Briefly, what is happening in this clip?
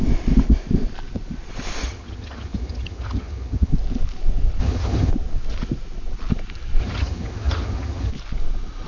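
Footsteps crunching on desert gravel as someone walks steadily, over a low rumble of wind on the microphone.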